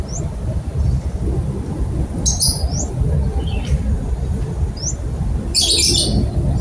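Small birds chirping: a few single quick rising chirps, with two short bursts of high twittering about two and a half seconds in and again about five and a half seconds in, over a steady low rumble.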